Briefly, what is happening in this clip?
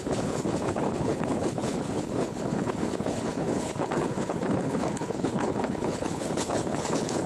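Passenger train coach running at speed: a steady rumble and irregular clatter of the wheels on the rails, with wind buffeting the microphone at the open door or window.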